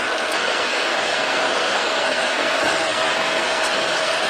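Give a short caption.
Steady whooshing machine noise with a constant hum running through it and a few faint ticks over it.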